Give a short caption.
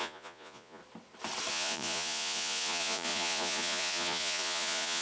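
Small clicks and taps of a screwdriver and a screw against the hard plastic casing of a vacuum cleaner as the screw is fitted.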